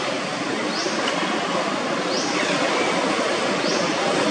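Steady outdoor background noise, with a short high chirp rising in pitch repeating about every second and a half.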